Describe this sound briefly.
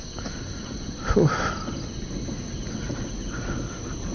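Crickets chirring steadily in a continuous high pulsing drone.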